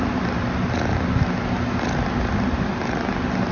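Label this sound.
cat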